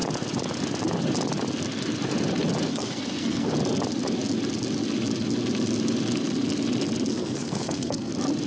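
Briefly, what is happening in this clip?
Bicycle riding over a dirt forest trail: a steady rumble of tyres on the rough ground, with frequent rattles and knocks from the bike jolting over bumps.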